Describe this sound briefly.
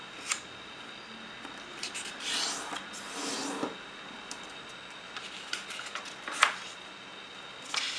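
Paper being folded and creased by hand on a tabletop: scattered crisp crackles and taps.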